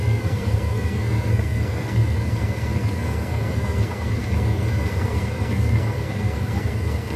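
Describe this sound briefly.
Steady low mechanical rumble with a thin high whine, with a few faint clicks of a ladle stirring a simmering pot of mung bean soup.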